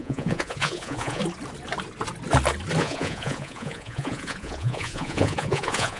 Kuopio, Suomi, Matkustajasatama - The waves hit the bay of Kuopio (Sataman laitureihin iskeytyvät korkeat aallot)
Recorder this moment in the middle of June, as the waves hit the Pier at the harbour of Kuopio
Zoom H4n in hand.